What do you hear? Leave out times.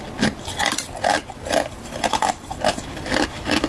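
Hard ice being bitten and chewed.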